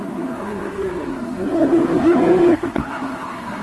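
Touring car engine note from the racing on the track, heard through an old TV broadcast's sound. The note holds a steady pitch, grows louder about halfway through, then cuts off abruptly with a click about three seconds in.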